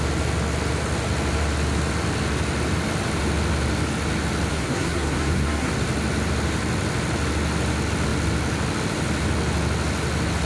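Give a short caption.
Diesel engine of a stationary passenger train idling, a steady low hum with no change in pitch.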